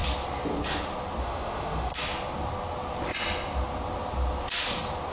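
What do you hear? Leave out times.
Irregular small clicks and knocks from handling screws, a circuit board and acrylic and metal parts on a cutting mat during kit assembly.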